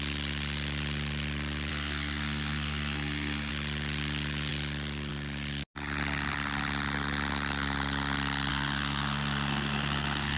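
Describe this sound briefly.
Diesel tractor engine running hard at steady revs, pulling a disc harrow under heavy load.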